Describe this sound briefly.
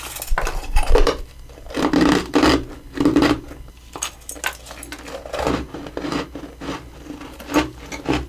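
Close-up bites and chewing of chunks of freezer frost: a string of crisp crunches.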